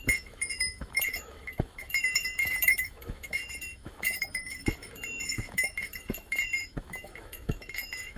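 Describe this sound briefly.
A small bell carried by a hiker, a bear bell, jingling again and again with the walking pace, over footsteps on the mountain trail.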